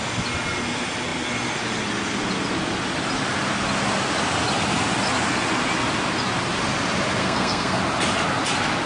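A steady outdoor rumble with a faint low hum running through it.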